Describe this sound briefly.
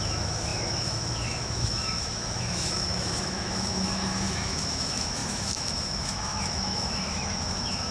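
An insect trilling steadily at one high pitch.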